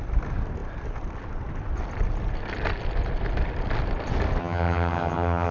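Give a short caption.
Recumbent e-trike rolling over cobblestones, a steady rumble with small knocks and rattles from the wheels, and wind noise on the microphone.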